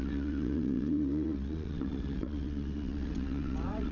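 Kawasaki Z900's inline-four engine running at low road speed, its note rising slightly over the first second and a half and then easing off.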